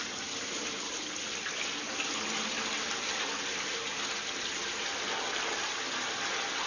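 Water poured from a bucket, splashing steadily into the empty coolant tank of a CNC mill, filling the resealed tank to test it for leaks.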